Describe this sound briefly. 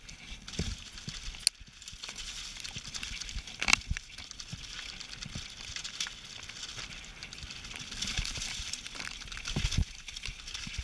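Specialized Demo 7 downhill mountain bike descending loose rocky scree at speed: tyres crunching over gravel, with frequent irregular knocks and rattles as the bike hammers over rocks, heard close from the handlebars.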